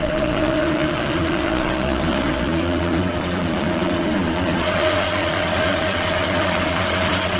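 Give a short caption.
Fendt Favorit 824 tractor's diesel engine working under changing load as it pushes silage with a front maize leveller, its pitch rising and falling as it drives up the clamp and backs off.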